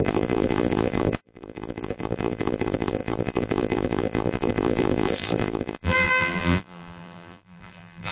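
A fast, even rattling pulse with a short break about one and a half seconds in, then a single short car horn honk about six seconds in.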